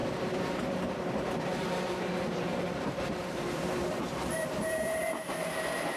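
Electric tram running at a steady speed on its rails: a steady whine from the motors and gearing over running noise, with occasional light clicks from the wheels. About four and a half seconds in, a tram passing on the other track adds a steady higher tone for a couple of seconds.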